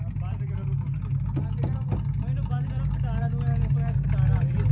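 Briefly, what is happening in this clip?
A car engine idling steadily, with people talking over it.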